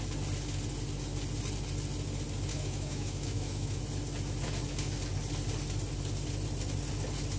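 Steady hiss with a low electrical hum from running kitchen appliances, with a few faint clicks of handling at the counter.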